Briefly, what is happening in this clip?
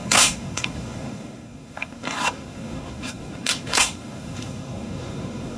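Sharp clacks from the action of a KWA TT-33 airsoft gas blowback pistol, about seven of them at irregular spacing.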